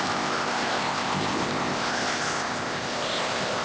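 Steady rush of a large river in flood, an even unbroken wash of water noise.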